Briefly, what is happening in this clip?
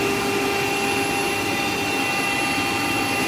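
CNC router spindle running and cutting a board: a steady high whine over a constant hiss.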